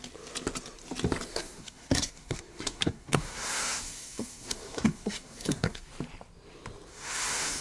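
Crushed two-row malt poured from a plastic bucket into a cooler mash tun of hot water, in two soft hissing runs about midway and near the end. Scattered light clicks and knocks come from a metal spoon stirring the grain in to break up dough balls while mashing in.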